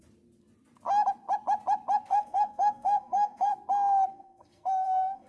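Thai zebra dove (perkutut bangkok) singing. About a second in, it gives a quick run of about a dozen short coos, roughly four a second, ending in a longer held note. One more long coo follows about a second later.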